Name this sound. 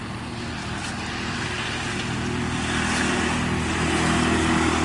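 vehicle engine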